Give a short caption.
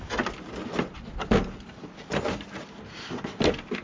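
Plastic belt cover of a single-stage snowblower being pried and pulled off by hand: a run of sharp plastic clicks and knocks.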